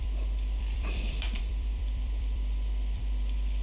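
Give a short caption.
Steady low electrical hum and hiss of a desk recording setup.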